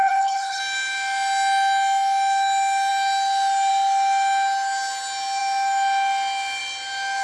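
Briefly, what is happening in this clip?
Federal Signal 2001-130 rotating outdoor warning siren sounding a steady-tone noon blast.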